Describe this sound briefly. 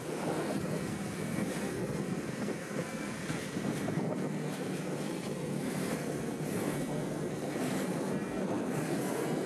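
A car driving: steady engine and road rumble, with wind buffeting the microphone.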